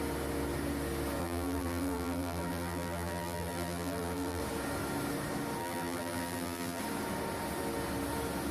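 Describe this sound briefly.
Heavy hydraulic lifting machinery running steadily: a constant hum with several steady whining tones.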